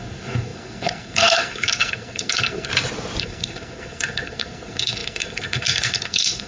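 Hard plastic parts of a DX Go-Buster Oh transforming robot toy clicking and clattering as the truck's wheels and cab pieces are handled and fitted back together, with a burst of clicks about a second in and another near the end.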